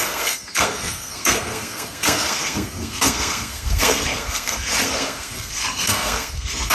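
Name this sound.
cement tools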